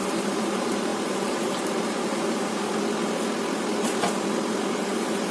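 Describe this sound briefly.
Fried onion being scraped from a frying pan into a large pot of boiling soup with a spatula.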